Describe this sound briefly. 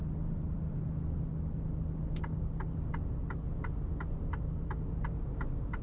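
Steady engine and road rumble inside the cab of a Mercedes-Benz Actros truck at motorway speed.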